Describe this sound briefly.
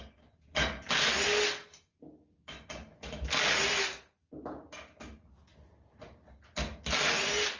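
Cordless driver spinning socket-head cap screws out of a bolt-together torque converter's cover.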